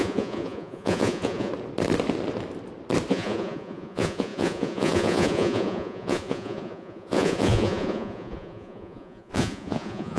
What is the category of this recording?
Soundscapes > Urban